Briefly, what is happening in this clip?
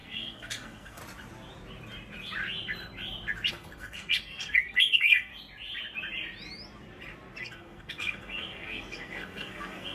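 Caged pied red-whiskered bulbuls chirping and calling: a near-continuous run of short, quick, overlapping notes with sharp clicky accents.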